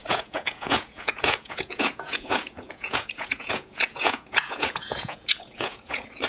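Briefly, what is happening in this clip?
Close-miked chewing of mouthfuls of yukhoe bibimbap and napa cabbage kimchi, a dense run of short sharp crunches and mouth clicks with no pause longer than a moment.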